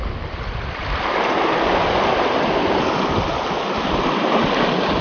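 Small sea waves washing over a rocky shore shelf, a steady hissing wash that swells up about one and a half seconds in and eases near the end. Wind rumbles on the microphone at the start.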